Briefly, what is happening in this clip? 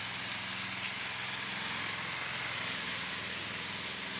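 Walk-behind power trowel's small petrol engine running steadily while its rotating blades smooth a fresh concrete slab.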